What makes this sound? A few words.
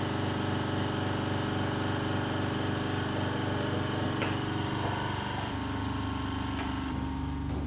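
air compressor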